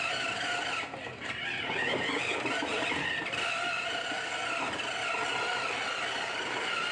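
Electric motor and gears of a toy Bratz remote-control convertible whirring steadily as it drives across a wooden floor, easing off briefly about a second in before picking up again.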